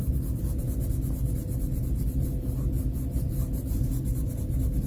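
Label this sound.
colored pencil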